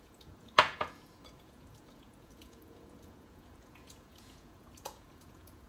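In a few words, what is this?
dough mixing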